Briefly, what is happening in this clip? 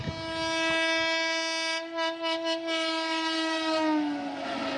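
Indian Railways express trains passing at speed, the coaches' wheels clattering over the rail joints.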